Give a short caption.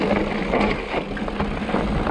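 Mountain bike ridden over a rocky dirt trail: tyres crunching over loose stones, with frequent clicks, knocks and rattles from rocks and the bike, over a low rumble.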